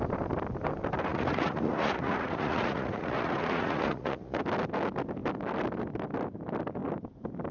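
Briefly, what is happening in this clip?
Wind rushing over the microphone of a camera held at the open window of a moving car.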